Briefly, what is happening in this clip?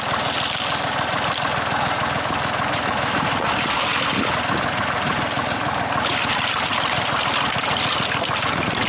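Water splashing and dripping as a landing net full of small roach is dipped into and lifted out of a plastic tub, with irregular bursts of sloshing.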